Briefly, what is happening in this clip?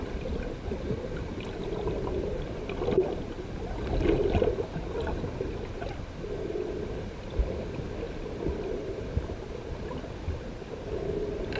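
Muffled underwater sound heard through a waterproof camera housing: a steady low murmur with occasional short knocks and clicks.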